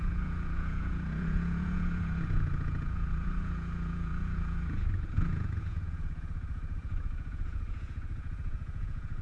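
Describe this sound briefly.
Kawasaki KLX300 dirt bike's single-cylinder four-stroke engine running on a trail ride, revs rising and falling with the throttle.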